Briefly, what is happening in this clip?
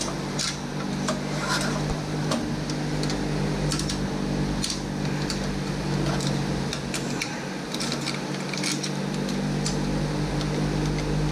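Scattered light metallic clicks and scrapes of a screwdriver working at a stuck intake valve and its spring in the valve chamber of a flathead Briggs & Stratton 5 hp engine, over a steady low hum.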